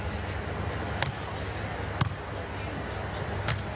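Three sharp smacks of hands striking a beach volleyball in a rally, about a second apart, the last one near the end, over a steady low background noise.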